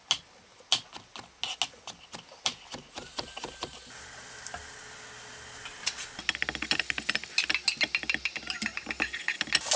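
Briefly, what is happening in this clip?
A run of kitchen sounds. First a spoon clinks and scrapes against a glass container as oats are stirred.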